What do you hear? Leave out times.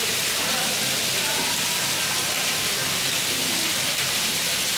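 Steady hissing noise, like rushing water, with faint indistinct voices in the background.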